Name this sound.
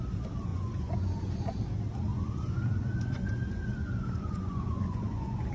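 siren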